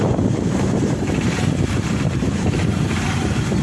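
Steady rushing rumble of wind buffeting the microphone while riding on a motorcycle, with the motorcycle's running noise mixed in.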